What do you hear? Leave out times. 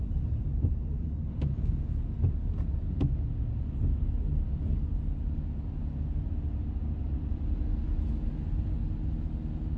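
Car driving on a wet, slushy road, heard from inside the cabin: a steady low rumble of engine and tyres.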